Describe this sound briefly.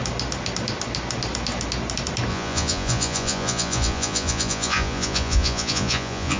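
SteelSeries Rival 650 wireless gaming mouse clicking in rapid runs as its buttons are pressed over and over.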